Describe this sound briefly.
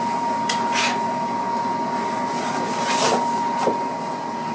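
Steady indoor room hum with a constant faint whine.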